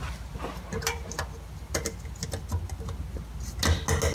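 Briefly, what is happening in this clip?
Scattered light clicks and taps of a metal oil strainer screen being fitted up against the engine case of an air-cooled 1600cc VW Beetle.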